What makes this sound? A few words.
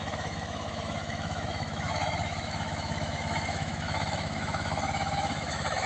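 boat tractor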